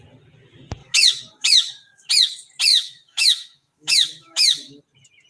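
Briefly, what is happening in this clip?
Indian ringneck parakeet calling.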